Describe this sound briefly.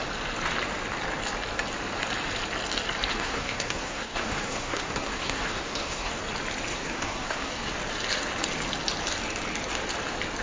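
Meatballs frying in a pan of cooking oil: a faint, steady sizzle with scattered crackles and pops.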